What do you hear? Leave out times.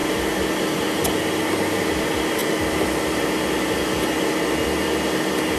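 Electric fan running steadily: an even whirring rush of air with a few steady humming tones in it.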